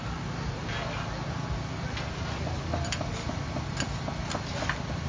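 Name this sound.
spatula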